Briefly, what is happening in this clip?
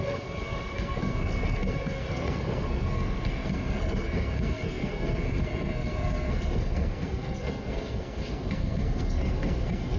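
LNER Azuma (Hitachi Class 800-series) train running past close by: low rumble of wheels on rail with clickety-clack over the joints.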